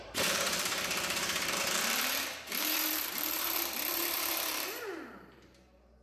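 Power tool running hard in two bursts of about two seconds each, with a brief break between them and a drop in level after the second.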